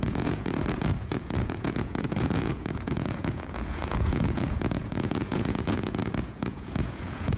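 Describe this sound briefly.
Aerial firework shells bursting in a dense barrage: rapid, overlapping sharp bangs and deep booms mixed with crackling, with no let-up.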